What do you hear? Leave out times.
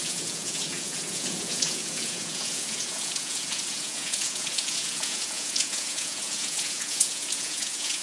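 Steady rain falling from a monsoon thunderstorm.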